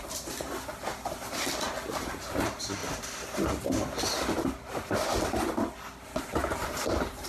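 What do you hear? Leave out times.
Cardboard record mailers being lifted out of a cardboard shipping box and handled: irregular scraping and rustling of cardboard on cardboard, with short knocks.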